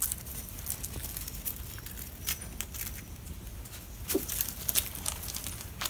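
Scottish terrier puppies padding and rooting about on gravel and dry leaves: faint scattered crunches and clicks of stones and leaves. A short falling squeak comes about four and a half seconds in.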